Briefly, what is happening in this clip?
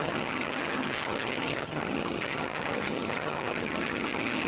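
Adventure motorcycle engine running under load on a rough dirt climb, heard from on the bike with wind on the microphone.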